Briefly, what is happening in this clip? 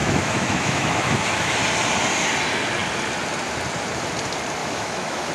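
Heavy rain falling steadily, with water pouring off a roof edge onto wet pavement, a continuous hiss.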